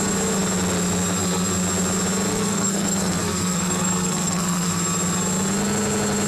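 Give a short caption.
Quadcopter's four Turnigy D2830 1000KV brushless motors and propellers humming steadily in a hover, heard up close from a camera on the frame. The hum's pitch wavers slightly up and down, with a faint steady high whine above it.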